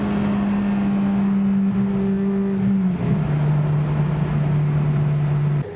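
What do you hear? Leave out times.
Car engine running under way, heard from inside the cabin: its note slowly rises in pitch, steps up and later drops back.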